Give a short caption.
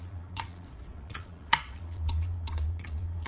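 A metal spoon stirring and mashing potatoes in a glass baking dish: irregular clinks and scrapes against the glass.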